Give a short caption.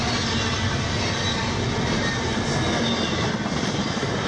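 CSX double-stack intermodal freight cars rolling past, a steady rumble and clatter of steel wheels on rail.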